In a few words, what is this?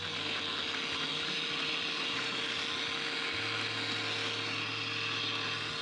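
blender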